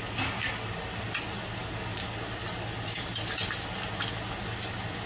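Egg frying in a nonstick pan: a steady sizzle with scattered sharp crackles and pops, over a low steady hum.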